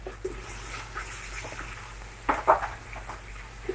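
Onions frying in oil in a large aluminium pot sizzle louder as sliced tomatoes are tipped in, for about a second and a half. Then a few sharp knocks and scrapes of a wooden spatula against the pot as the tomatoes are stirred in.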